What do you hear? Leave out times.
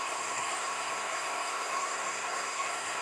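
KitchenAid stand mixer running at a steady speed, its motor whining over the hiss of the wire whisk whipping heavy cream that is almost at stiff peaks.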